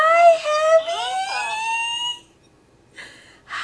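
A high-pitched voice squealing in a long, unbroken call that rises in pitch, then stops; a second squeal starts just before the end.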